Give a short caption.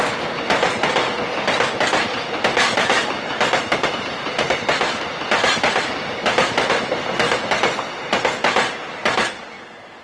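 Freight train of open wagons rolling past, the wheels clicking over rail joints in regular repeating clusters over a steady rumble.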